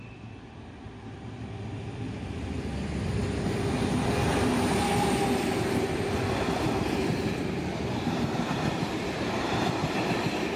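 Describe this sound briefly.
Freight train of tank wagons hauled by a diesel locomotive passing through the station without stopping.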